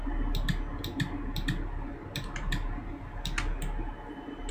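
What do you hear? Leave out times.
Computer keyboard keys and mouse buttons clicking in a quick, irregular stream over a low steady hum, as keyboard shortcuts such as Ctrl+Z (undo) are pressed during mouse sculpting.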